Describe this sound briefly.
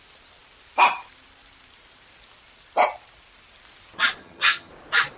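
Bare-throated tiger heron calling.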